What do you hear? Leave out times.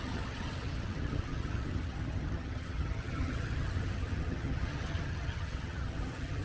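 Steady road traffic running by, with wind rumbling on the microphone.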